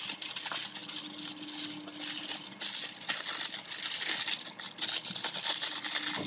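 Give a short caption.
Aluminium foil crinkling and crackling as it is folded and creased by hand, in stretches with brief pauses.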